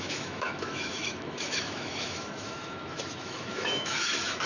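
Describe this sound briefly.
A hand trowel scraping and spreading wet cement across a tile mould.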